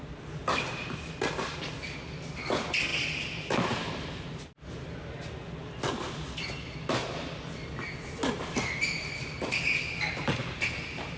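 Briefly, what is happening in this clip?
Tennis balls being struck by rackets and bouncing on an indoor hard court, each sharp pock echoing in the large hall.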